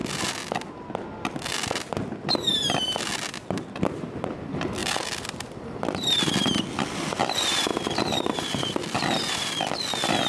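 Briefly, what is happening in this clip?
A 500-shot consumer firework cake firing continuously: rapid launch thumps and cracks with no pause, and on many shots a short high whistle that falls in pitch.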